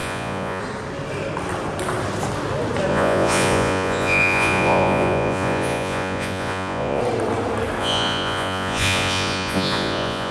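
Table tennis balls bouncing on tables and struck with bats: short, high pinging clicks at irregular intervals, from more than one table in a large hall, the loudest about four and a half seconds in.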